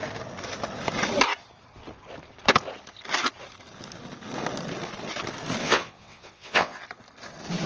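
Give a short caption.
Skateboard wheels rolling on rough asphalt, with several sharp wooden clacks of the board being popped and landed.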